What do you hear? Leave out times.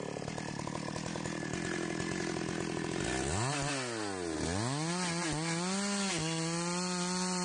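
Stihl MS 382 two-stroke chainsaw running slower.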